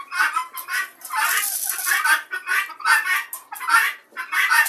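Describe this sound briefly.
Flock of helmeted guineafowl calling.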